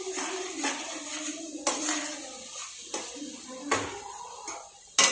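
Metal spoon stirring and scraping a sticky coconut-and-jaggery filling in a kadhai. Several sharp clinks of the spoon against the pan come through, the loudest near the end.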